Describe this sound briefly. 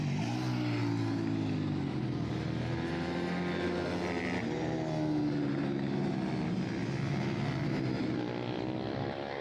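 Moriwaki 250 racing motorcycle engine lapping the circuit, its revs rising and falling again and again through gear changes and corners.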